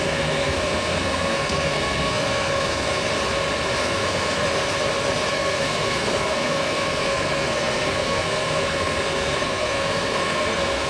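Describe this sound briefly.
Milling machine motor running steadily with a constant whine and hiss.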